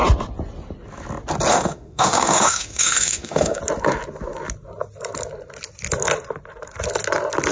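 Citroen C1 door lock cylinder handled with its key: irregular metallic clicks, scrapes and rattles as the key is pushed in and worked, with a few low handling thumps at the start. The barrel won't pull free because its wafers are bent.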